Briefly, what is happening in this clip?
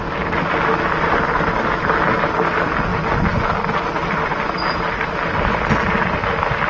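Fat bike rolling steadily along a gravel trail: tyre and trail noise mixed with wind rumbling on the bike-mounted camera's microphone.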